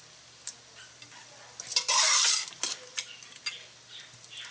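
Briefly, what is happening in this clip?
Metal spoon stirring a pot of thin aloo gosht curry, mixing in freshly added water. About six separate swishing, sloshing strokes, with small clicks and scrapes of the spoon against the pot between them, over a faint steady low hum.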